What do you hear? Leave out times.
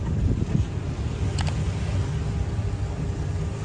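Steady rumble of a moving passenger tricycle, heard from inside its cab, with a light click or two of rattle.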